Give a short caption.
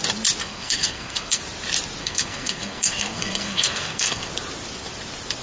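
Via ferrata carabiners and lanyard clinking against the steel safety cable and iron rungs.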